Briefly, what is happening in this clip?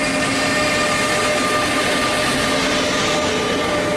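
Siemens Taurus electric locomotive (DB class 182) standing with a steady electrical hum.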